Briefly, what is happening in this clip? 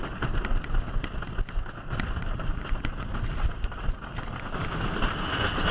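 Wooden roller coaster train running along its track, heard from onboard: a continuous loud rumble and clatter of wheels on the wooden track, with many sharp clicks.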